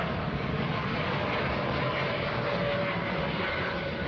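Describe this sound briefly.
Boeing 787 Dreamliner's twin turbofan engines at climb power after takeoff.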